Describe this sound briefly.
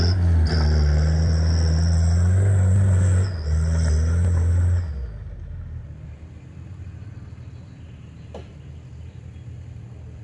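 An off-road 4x4's engine revving hard close by.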